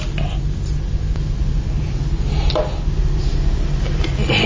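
Scattered knocks and taps of a plastic bottle being set down and handled on a concrete floor, with a louder thump near the end, over a steady low hum.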